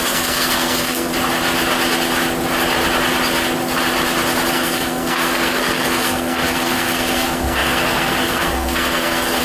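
Hands scrubbing a soapy lather through a wet beard: a wet rubbing hiss in strokes a little over a second apart. A steady low hum runs underneath.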